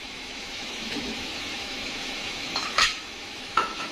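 Spiced tomato and ginger-garlic masala sizzling steadily in a cooking pot, with a metal spoon knocking sharply against the pot twice, loudest about three seconds in and again near the end.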